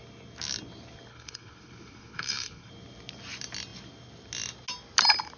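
Wrench and Allen key on a sway bar end-link nut, backing it off: a few scattered ratchet-like metal clicks. About five seconds in, a loud metallic clink that rings briefly.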